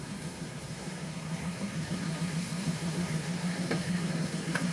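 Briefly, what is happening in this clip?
1993 Ford Lightning's 5.8-litre V8 idling steadily.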